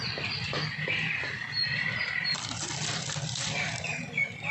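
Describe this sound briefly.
Small birds chirping in short, quick repeated notes.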